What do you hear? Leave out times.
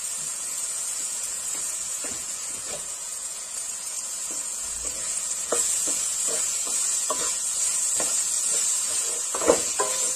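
Spiced mango pieces sizzling as they fry in a pan, stirred and scraped with a wooden spatula that knocks against the pan now and then.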